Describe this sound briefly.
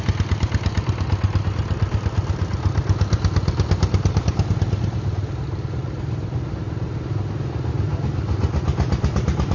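Single-cylinder diesel engine of a three-wheeled công nông farm truck chugging steadily under load as it tows a small excavator.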